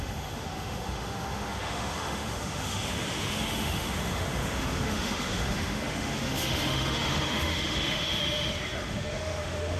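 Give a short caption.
City street traffic at a tram junction.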